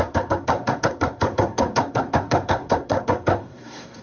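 A hand pounding a zip-top bag of pretzels on a wooden cutting board to crush them: a fast, even run of blows, about seven a second, that stops about three and a half seconds in.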